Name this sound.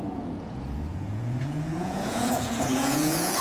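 car engine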